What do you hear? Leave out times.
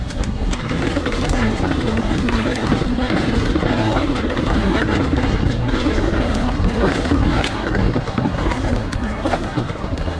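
Santa Cruz Nomad mountain bike descending a rocky trail, heard from a camera mounted on the rider: tyres rolling over rocks and dry leaves, with constant rattling and knocks from the bike, and wind on the microphone.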